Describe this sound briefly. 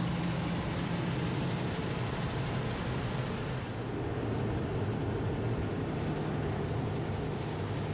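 Versatile DeltaTrack 570 tractor's diesel engine running steadily under load while the J&M grain cart's auger unloads corn into a semi trailer.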